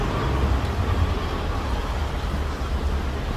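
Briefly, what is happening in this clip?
City street traffic led by a transit bus engine running close by at the curb.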